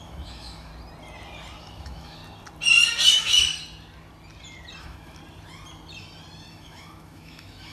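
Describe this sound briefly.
Birds chirping and calling throughout.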